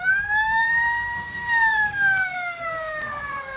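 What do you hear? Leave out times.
Steam locomotive whistle blowing one long blast.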